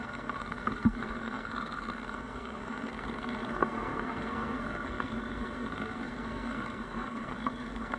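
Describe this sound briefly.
Motorcycle engine running at a steady pace while riding up a gravel track, heard from a bike-mounted camera. The engine note swells slightly now and then, with a few sharp knocks from the rough surface.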